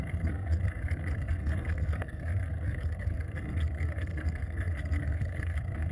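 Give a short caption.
Wind buffeting the microphone of a GoPro camera on a moving bicycle: a steady, loud low rumble with a rushing hiss above it.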